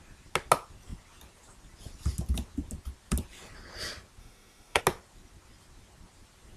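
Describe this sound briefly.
Computer mouse clicks and keyboard key presses: a scattering of single sharp clicks.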